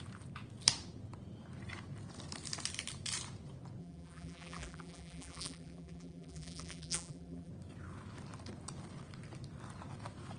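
A mesh-covered squishy ball pressed and rolled under a palm on a wooden surface, giving faint crinkling and squishing with scattered sharp clicks. The loudest click comes about half a second in, with a cluster of crackles around three to four seconds.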